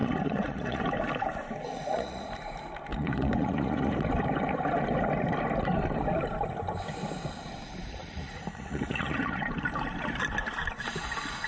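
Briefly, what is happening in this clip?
Underwater scuba breathing through a regulator.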